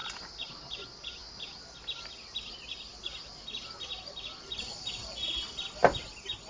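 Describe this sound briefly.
Fried eggplant slices tossed and mixed by hand in a stainless steel bowl, a run of quick soft clacks and slaps.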